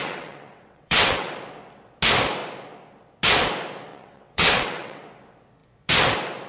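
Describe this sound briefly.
Iron City Rifle Works PCC9 Berserker 9 pistol-caliber carbine firing 9mm rounds in slow, evenly spaced single shots.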